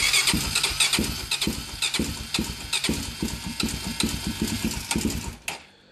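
Honda quad's cold engine, on choke, being cranked by its electric starter, with an uneven chugging of about four beats a second that has not yet caught and run. The cranking stops near the end and starts again just after.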